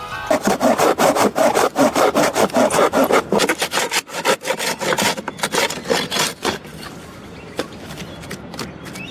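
Curved hand pruning saw cutting through a hollow gum tree branch with quick back-and-forth strokes, about three a second, stopping about six and a half seconds in.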